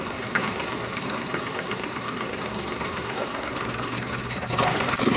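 Tractor's diesel engine idling faintly and steadily. A few sharp knocks come near the end, the loudest about five seconds in.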